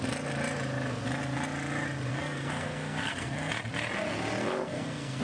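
ATV engines running, with a steady low drone underneath. A four-wheeler revs up and down through a mud hole, its engine note rising and falling about two and a half to four and a half seconds in as it bogs down.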